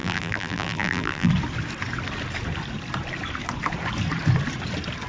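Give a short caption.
Water bike being pedalled across a lake: water splashing and scattered light clicks.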